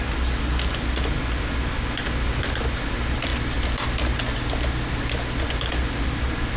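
Computer keyboard being typed slowly and unevenly, single key clicks a few per second, over a steady low hum.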